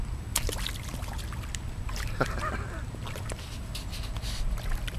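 A dog splashing as it wades in shallow water and grabs a large carp, with scattered short splashes and clicks over a steady low rumble.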